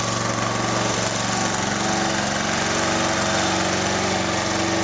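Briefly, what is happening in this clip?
36-inch Howard Price walk-behind mower's engine running steadily at a constant speed.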